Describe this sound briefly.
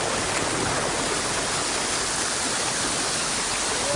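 Fast river water rushing over rapids, with a small waterfall pouring off the rock bank: a steady, loud rush of white water.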